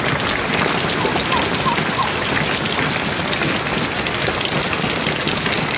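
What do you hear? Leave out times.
Steady rain falling on a flooded paved surface and standing water: a dense, even hiss peppered with many small drop splashes.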